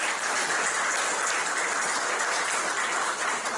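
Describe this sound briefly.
Audience applauding, starting suddenly and continuing steadily as a dense patter of many hands clapping.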